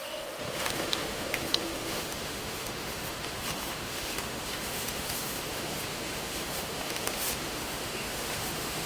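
Steady faint hiss of outdoor background noise, with a few faint, soft clicks from hands pressing minced pork into green bell pepper halves.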